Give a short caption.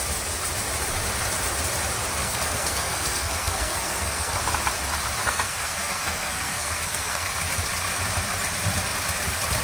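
Model train running on the layout: a steady rolling rumble of wheels on track and motor hum.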